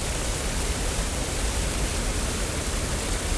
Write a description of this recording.
artificial waterfall at a weir of river Panke creates a deep drone, (SD702, DPA4060)